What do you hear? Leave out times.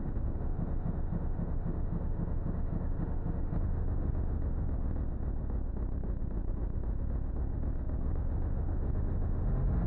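Extremely loud, heavily distorted and clipped rumbling noise, dense and steady.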